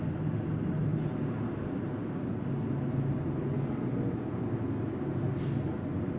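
Steady low background rumble and hiss with no clear source, and a single sharp click about five and a half seconds in.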